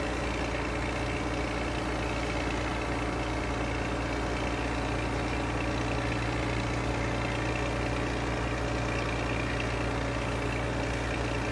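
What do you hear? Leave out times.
Engine running steadily at a constant speed, a low even hum.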